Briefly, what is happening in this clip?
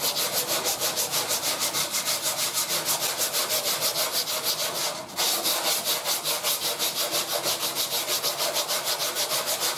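Coarse 40-grit sandpaper on a hand sanding block scraping over cured body filler on a steel panel, in quick back-and-forth strokes.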